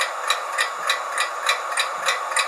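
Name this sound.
alarm clock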